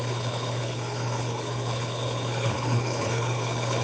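MAP-gas torch flame burning with a steady low roar as it heats a chrome tub spout to break its corroded joint loose.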